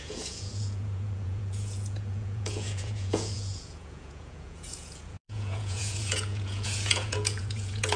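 Steel ladle scraping and clinking against a steel pot of milk as sugar is stirred in, in several bouts, over a steady low hum that stops and starts.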